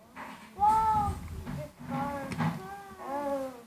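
Three drawn-out, high, meow-like calls, each rising then falling in pitch, about a second apart.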